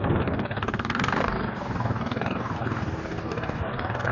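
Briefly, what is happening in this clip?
Utility ATV engine running at varying revs as the quad slides and spins on snowy ice.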